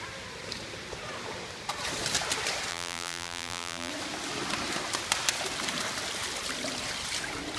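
Pool water splashing and lapping, with many sharp splashes from about two seconds in. A few short, low cooing calls sound around the middle and again near the end.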